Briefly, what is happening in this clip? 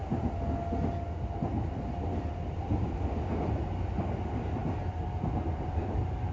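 Interior running sound of a JR East E233-6000 series electric train motor car at speed: a steady rumble of wheels on rail with occasional rail-joint clicks, and a thin steady traction-motor whine that edges slightly up in pitch as the train gathers speed.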